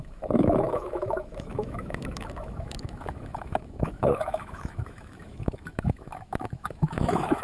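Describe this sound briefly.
Water splashing and gurgling as a freediver swims with fins and snorkel, coming in irregular bursts.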